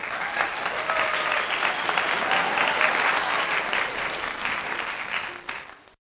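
Applause from a large crowd, a dense patter of many hands clapping with a few voices mixed in, cutting off abruptly about five and a half seconds in.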